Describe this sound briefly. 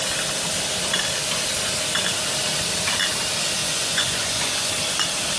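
Beer bottling line running.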